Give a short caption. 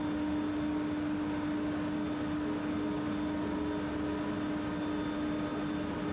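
Station machinery of a 1986 Montaz Mautino detachable gondola running: a steady hum with a strong held tone, with occasional short clicks and clanks as cabins pass through the station.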